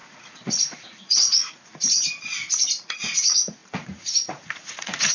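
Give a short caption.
African grey parrot chicks giving short, high, squeaky begging calls in quick irregular bursts, mixed with a few sharp clicks: hungry chicks begging to be fed.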